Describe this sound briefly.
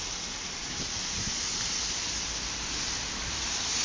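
Road traffic on a wet street.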